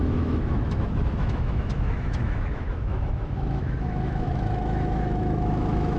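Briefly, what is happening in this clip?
Go-kart engine heard on board at racing speed.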